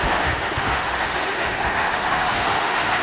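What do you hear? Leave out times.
Steady drone of an ultralight aircraft's engine flying past at a distance, mixed with surf and wind on the microphone.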